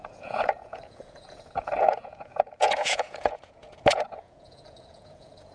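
Footsteps crunching over gravel and dry leaves, mixed with scrapes and knocks of a hand-held camera being carried, in uneven steps about every half second; they stop about four seconds in.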